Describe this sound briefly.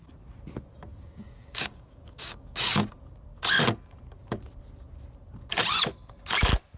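Cordless drill-driver with a long pocket-hole bit driving screws into pine boards, run in many short trigger bursts in several groups with pauses between.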